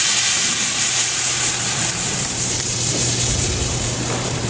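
A Mentos-and-diet-soda eruption forced out through the angled nozzles of a homemade Hero's engine bottle: a steady, spraying hiss of foaming soda jets that is loudest at first and slowly eases off as the nucleation runs its course.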